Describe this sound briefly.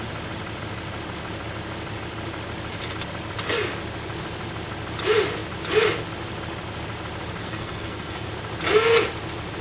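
Woodland Mills portable band sawmill's gasoline engine running steadily.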